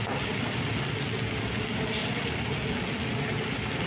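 A mixture of peas, lentils and ground spices sizzling steadily as it sautés in a steel pan, with one short click about a quarter second in.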